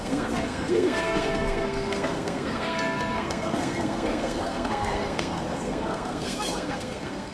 Bayonne, devant la cathedrale
Bayonne, cathédrale, cathedral, terrasse